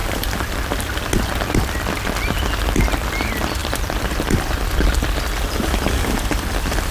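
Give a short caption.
Steady rain falling, heard from under a fishing umbrella, with five sharp single taps of heavier drops landing close by.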